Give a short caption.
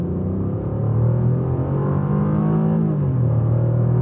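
2014 Chevrolet Impala's 3.6-litre V6 at full throttle, heard from inside the cabin.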